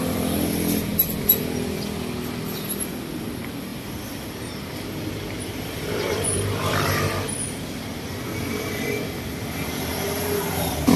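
Road traffic on a city street: car and motorcycle engines running past close by, with another vehicle swelling past about five and a half to six and a half seconds in.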